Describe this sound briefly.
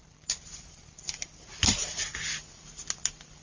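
Handling of a plastic astronaut star projector toy: a few sharp plastic clicks.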